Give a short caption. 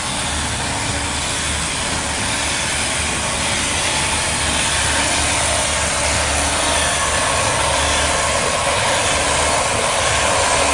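Battery-powered wooden kinetic sculpture running, its small electric motors and moving parts giving a steady hissing whir.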